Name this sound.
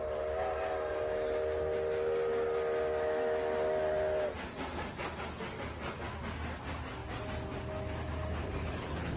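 train whistle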